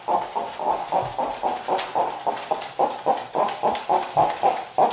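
Push-along toy duck quacking as it is rolled across the floor, a rapid, even run of quacks about four a second. A single sharp click comes about two seconds in.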